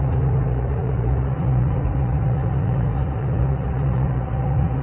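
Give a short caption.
Steady low drone of a coach bus's engine and road noise, heard from inside the passenger cabin while it drives.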